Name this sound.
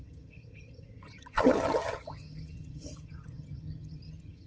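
fish splash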